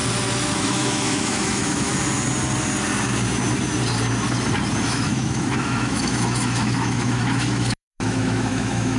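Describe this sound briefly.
Diesel engine of heavy earth-moving machinery running steadily.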